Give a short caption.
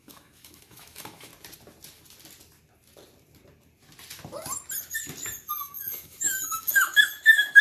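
Mini goldendoodle puppies playing on a hardwood floor: faint taps and scuffles.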